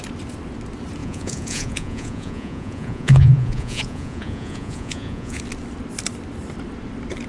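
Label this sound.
plastic wrapper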